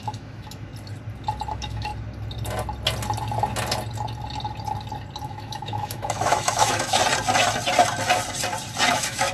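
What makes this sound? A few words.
water tap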